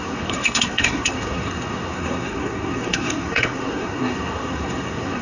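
A few sharp metallic clinks of a steel spoon against a steel bowl as chopped dry fruits are tipped into milk heating in a pan: one at the start, a quick run of taps about half a second in, and a single louder clink about three and a half seconds in, over a faint steady hiss.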